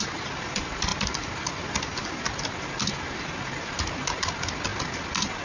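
Computer keyboard typing: irregular keystroke clicks, a few a second with short pauses between bursts, over a steady background hiss.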